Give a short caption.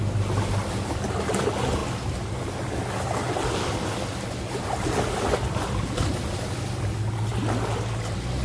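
Small waves lapping at a lakeshore, with wind, over the steady low hum of a distant engine.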